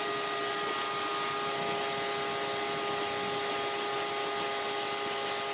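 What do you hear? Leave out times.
Simoniz 1800 PSI electric pressure washer running: the steady hiss of its water jet spraying onto concrete, over a steady, high electric whine.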